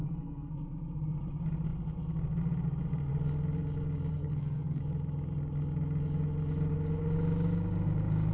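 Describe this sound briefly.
Motorcycle engine running under way on a dirt road.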